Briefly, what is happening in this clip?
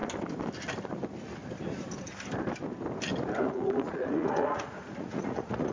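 Spanners and steel tractor parts clinking and knocking in quick, irregular strokes as a Ferguson tractor is worked on by hand, with voices calling out over it.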